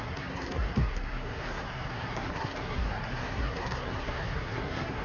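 Off-road vehicle running, heard from inside the cab as a steady low rumble and noise, with a couple of dull low thumps about a second and a half and two and a half seconds in.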